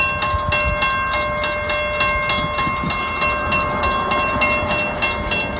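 Railroad grade-crossing warning bell ringing with rapid, even strikes and a steady ringing tone, signalling an approaching train. A low rumble runs underneath.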